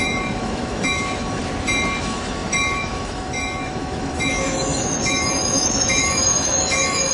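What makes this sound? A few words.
diesel locomotive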